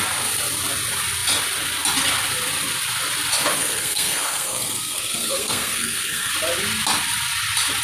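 Squash and string beans sizzling in a large metal wok while a metal ladle stirs them, scraping and clinking against the pan every second or so; the sharpest clink comes about six and a half seconds in.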